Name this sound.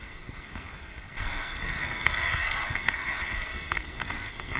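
skis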